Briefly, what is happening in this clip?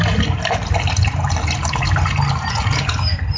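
Water pouring and splashing steadily into a cut-down plastic bottle.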